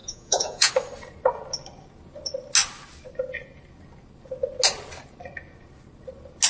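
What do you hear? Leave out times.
Manual charging handle of an Eaton Series NRX low-voltage air circuit breaker being pumped to charge the stored-energy closing springs.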